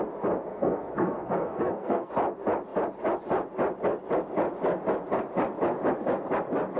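LMS Ivatt Class 2 2-6-2T two-cylinder tank engine No. 41241 exhausting hard as it works a passenger train away, a steady run of chuffs at about four beats a second.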